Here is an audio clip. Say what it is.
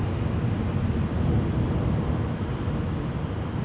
Soundscapes > Nature
Thunderstorm - 2025-05-03 17.50 (5:50pm)
This is my first long recording with my new Shure MV88+ Video Kit which is capable to record stereo field recordings. I haven't edited much but only cut the boring start and ending of the sample. No filters were applied but a subtle normalisation so both stereo channels are in equal volume. If you want to use it you have to remove some wind or other disturbing sounds for yourself.
MV88, rain, Shure, thunder, thunderstorm